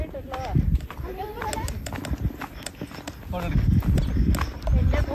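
Voices talking and calling, with footsteps of sandals on bare rock and low gusts of wind on the microphone.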